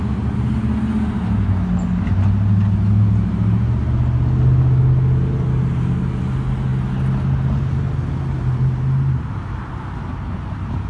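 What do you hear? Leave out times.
Road traffic noise.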